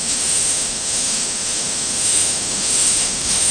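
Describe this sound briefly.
Airbrush spraying paint onto a wall: a steady hiss of air through the nozzle, swelling and easing slightly as the trigger is worked.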